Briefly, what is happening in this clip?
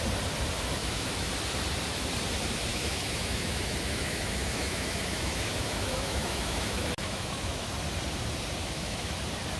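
Waterfall in monsoon flood, a heavy muddy torrent pouring down a rock face: a steady, even rushing of water with no break.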